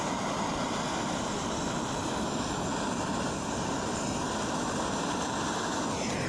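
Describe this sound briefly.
Handheld gas torch burning with a steady roar as its flame heats a copper radiator joint for soldering.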